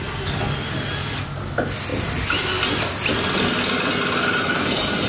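A power tool whirring over a steady low hum, getting louder about three seconds in.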